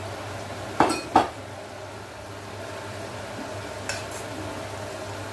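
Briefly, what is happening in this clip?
Flour-coated chicken pieces deep-frying in a pot of hot oil with a steady sizzle.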